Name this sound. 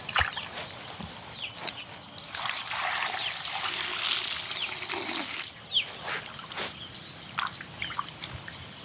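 water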